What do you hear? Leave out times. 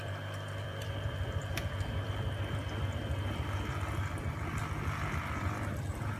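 Gorenje WA73161 washing machine running its test wash: water rushing through the machine over a steady low hum.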